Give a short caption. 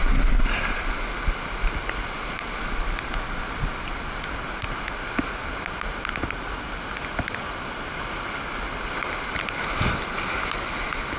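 Ocean surf washing in and out around shoreline boulders, a steady rushing hiss, with many scattered sharp clicks throughout.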